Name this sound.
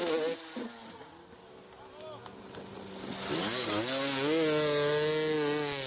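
dirt bike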